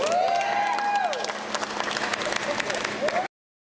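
Theatre audience clapping and cheering, with long shouted whoops rising and falling over the applause. The sound cuts off suddenly about three and a half seconds in.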